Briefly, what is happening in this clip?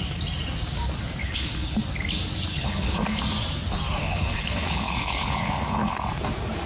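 Outdoor ambience: a steady high-pitched insect drone over a low rumble.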